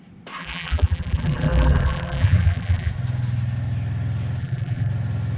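A motor vehicle's engine is cranked and starts nearby less than half a second in, revs briefly, then settles into a steady idle.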